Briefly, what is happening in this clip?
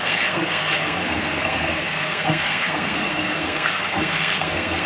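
Pellet-extruder 3D printer built on a Prusa MK4 running a print: a steady whir of fans and motors, with brief high-pitched stepper-motor whines coming and going as the print head moves, and light clicks.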